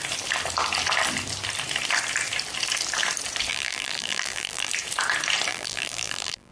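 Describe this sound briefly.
Hot oil sizzling and crackling around breaded instant-noodle rings deep-frying in a pan, with many sharp pops.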